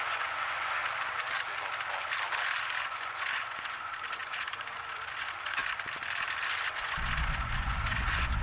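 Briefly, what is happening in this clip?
Voices of onlookers over a mid-pitched hiss.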